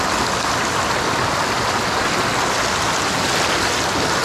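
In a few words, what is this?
stream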